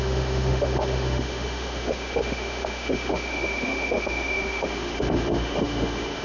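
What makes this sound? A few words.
boat motor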